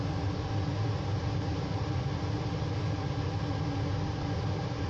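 A fan running: a steady whooshing hiss over a low hum with a few faint steady tones, unchanging throughout.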